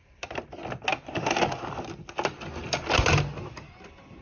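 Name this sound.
mechanism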